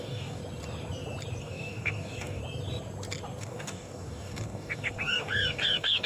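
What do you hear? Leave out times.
Chestnut-capped babbler singing.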